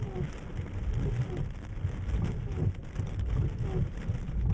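Heavy rain pouring steadily in a severe thunderstorm, with an uneven low rumble underneath.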